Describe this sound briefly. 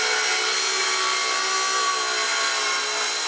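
Circular saw ripping along a wooden beam at a 15-degree bevel, with the blade set almost to full depth.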